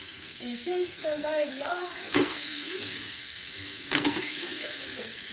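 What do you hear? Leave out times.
Small battery-powered Hexbug BattleBots toy robots whirring as they drive and spin.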